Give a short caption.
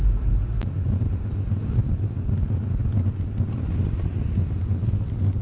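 Steady low road and engine rumble inside a small light car's cabin while it drives along a paved road.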